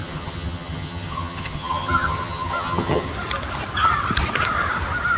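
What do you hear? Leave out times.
Distant pack of foxhounds baying together in full cry.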